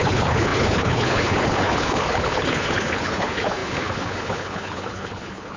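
Steady running-water ambience, a soft rushing noise that fades out gradually until it is almost gone at the end.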